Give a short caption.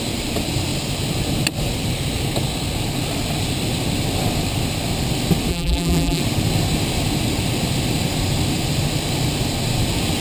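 Steady rush of airflow over the canopy of an LS8-18 glider in flight, heard from inside the cockpit as it comes in low to land.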